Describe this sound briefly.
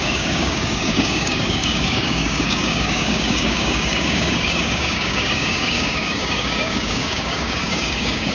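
Children's battery-powered ride-on toy car driving over paving stones: a steady rumble of its plastic wheels on the stones with its small electric motor running.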